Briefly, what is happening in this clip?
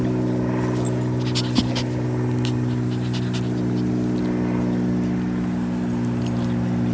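Dogs playing together on grass, panting, with a few small clicks and jingles, over a steady mechanical hum that runs throughout.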